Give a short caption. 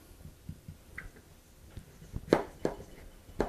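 Chef's knife cutting raw butternut squash into chunks on a plastic cutting board: irregular knocks as the blade goes through the firm flesh and meets the board, some in quick runs of two or three.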